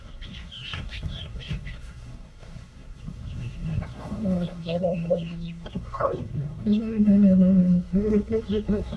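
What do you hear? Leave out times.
A flock of young chickens calling: many short, high peeps throughout.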